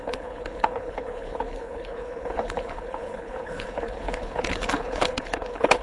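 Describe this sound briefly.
Mountain bike ridden along a dirt singletrack trail, heard from a handlebar mount: tyres rolling and the bike rattling, with a steady hum. Sharp knocks over bumps.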